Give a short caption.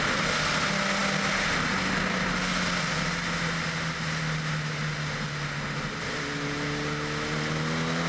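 A police siren sounding a fast yelp, over a sport motorcycle's engine running low.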